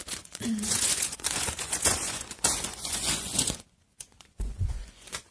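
Plastic courier mailer bag crinkling and tearing as it is cut open with scissors: a long stretch of rustling and ripping, a short pause, then a shorter burst about four and a half seconds in.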